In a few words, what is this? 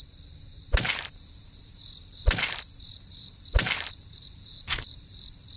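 rooster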